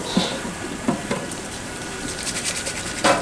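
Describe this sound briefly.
Tap water running into a stainless steel sink as raw crab pieces are scrubbed clean under it, with a few sharp knocks.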